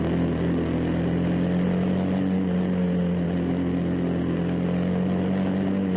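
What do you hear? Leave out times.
Single-cylinder Briggs & Stratton Animal engine of a quarter midget race car running hard on the track, heard onboard.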